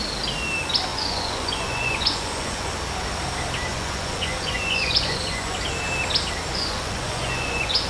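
Bird repeating short chirping calls every second or so, each a quick high note dropping to a lower one. Under them run a steady high insect drone and a faint low hum.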